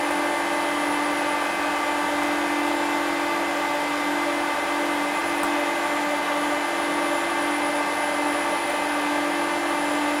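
Steady whirring hum of a running Quantel HAL Express video compositing system: its cooling fans and powered card rack, with a constant low tone under a fan hiss.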